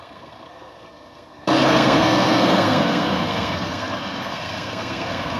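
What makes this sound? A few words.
truck engine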